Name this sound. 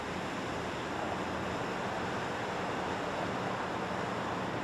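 water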